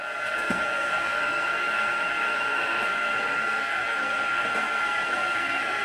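Craft heat gun switching on and running steadily, its fan rush carrying a steady high whine, as it heats puffy snow paint on a card so the paint puffs up.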